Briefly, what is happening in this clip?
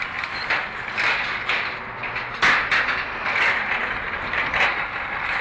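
Shopping cart being pushed.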